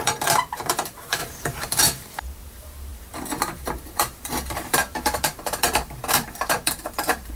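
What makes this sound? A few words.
lamp parts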